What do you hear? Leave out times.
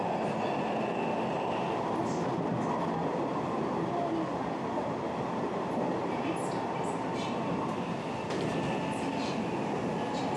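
Hanshin 1000 series electric train running between stations, heard from inside the car: a steady rumble of wheels on rail with scattered clicks over rail joints, and a faint steady tone beneath.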